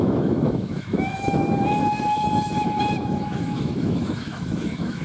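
Steam locomotive whistle blown once, one long blast of about three seconds starting a second in, its pitch stepping up slightly partway through, over a steady low rumble.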